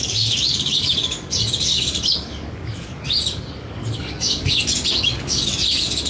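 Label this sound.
house sparrow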